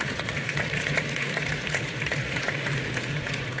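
Audience applauding: a light patter of clapping that thins toward the end.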